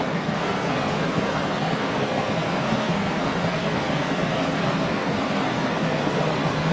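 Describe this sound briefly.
Shallow mountain stream babbling over a rocky bed: a steady, even rush of running water.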